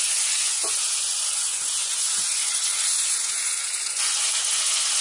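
Chicken pieces frying in hot oil in a nonstick kadhai: a steady sizzle, with a few soft knocks of a plastic spoon stirring.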